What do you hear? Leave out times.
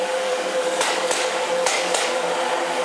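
Kintetsu 22000-series limited express electric train running past along the platform, its wheels knocking sharply and irregularly over the rail joints above a steady hum.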